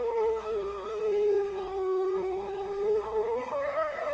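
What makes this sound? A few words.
theremin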